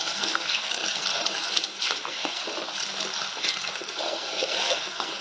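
Beaten egg frying in hot oil in a pan, sizzling steadily, with a spatula scraping and clicking against the pan as the egg is pushed and folded.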